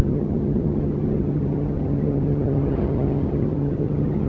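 Steady low rumble of thunderstorm weather outdoors, with no distinct thunderclap.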